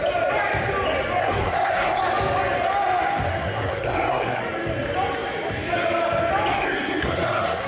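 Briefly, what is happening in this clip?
A basketball being dribbled on a hardwood gym floor during play, repeated thuds under a steady mix of players and spectators calling out and talking.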